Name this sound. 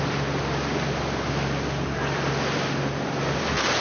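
speedboat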